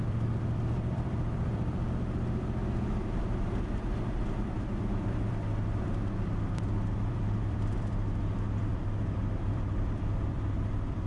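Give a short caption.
Chevrolet K10 pickup's carbureted engine, fed by a Holley four-barrel, running steadily while cruising under light load, heard from inside the cab along with road noise.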